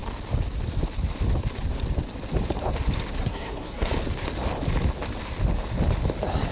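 Wind buffeting the microphone over the rattle and irregular thumps of a hardtail mountain bike rolling fast down a rough dirt trail covered in dry leaves.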